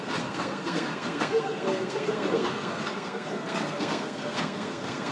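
Fairground kiddie race-car ride running, its cars clattering steadily round the track, with voices over it.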